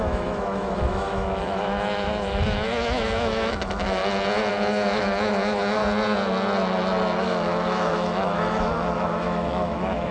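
18 HP outboard motor on a racing tunnel boat running at racing speed: one steady, buzzing engine note that wavers slightly.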